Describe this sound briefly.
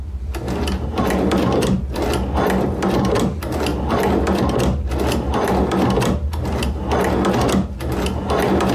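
Hand-cranked Chinese leather patcher (cobbler's shoe-patcher) sewing machine stitching through leather: its needle and linkage clatter in a run of clicks and knocks as the wheel is turned.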